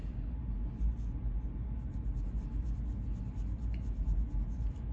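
Fine-tooth plastic comb scratching along a dry, flaky scalp, a quick run of short scraping strokes lifting dandruff, over a steady low hum.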